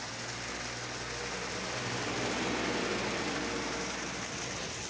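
Water gushing from an outlet into a concrete pool, a steady rushing with a low hum underneath. It grows louder toward the middle and eases off near the end.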